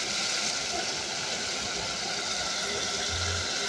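Meat and onions cooking in oil and water in an aluminium pot, giving a steady, soft sizzling hiss.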